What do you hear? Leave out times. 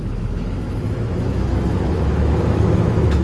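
Minibus running on the road, heard from on board.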